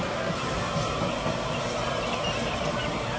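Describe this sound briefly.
Steady background noise inside a large store.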